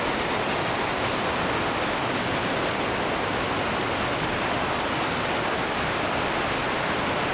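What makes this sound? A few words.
rushing water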